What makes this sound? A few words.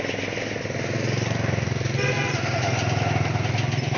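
vehicle engine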